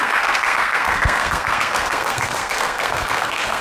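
Audience applauding steadily, with one low thump about a second in.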